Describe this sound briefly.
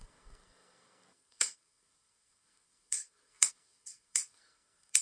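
Side cutters snipping the dry twig bristles of a broom head: short, sharp snips at irregular intervals, some fifteen to twenty in all.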